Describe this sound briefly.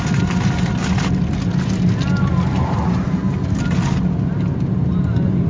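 Inside a moving petrol car on a wet road: a steady low drone of engine and tyres in the cabin.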